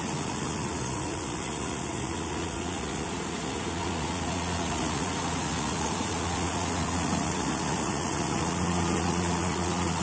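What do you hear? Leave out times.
Combine harvester running steadily under load as it works through the crop, its engine hum and a dense hiss slowly growing louder as the machine comes closer.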